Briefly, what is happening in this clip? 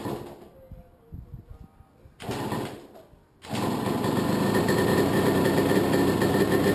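Freshly rebuilt Yamaha YZ125 two-stroke single-cylinder engine being kickstarted: three kicks each give a short burst.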